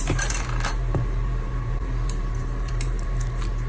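Wooden spatula clicking and knocking against a glass bowl while tossing sliced pork in sauce: a quick cluster of clicks, then one louder knock about a second in.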